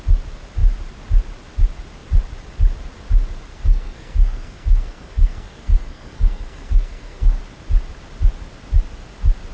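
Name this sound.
thumping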